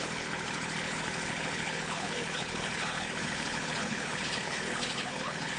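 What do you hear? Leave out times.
Orange compact tractor with a front loader, its engine running steadily.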